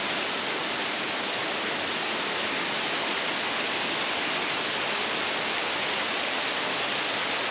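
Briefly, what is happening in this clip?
Steady rush of falling water from a mountain waterfall and its stream.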